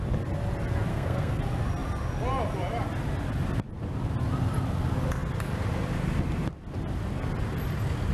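Street traffic heard from a vehicle moving in slow traffic: a steady mix of car and motorbike engines and road noise with a heavy low rumble. The sound briefly cuts out twice.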